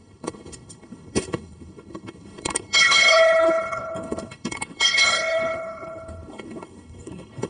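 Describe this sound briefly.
Scattered clicks and taps of hands working plastic latches and parts inside a sheet-feed scanner.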